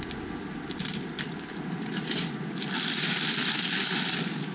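Plastic packaging bags handled and crinkling: a few light crackles and clicks, then a louder stretch of rustling about two and a half seconds in that lasts over a second as a plastic bag is pulled around.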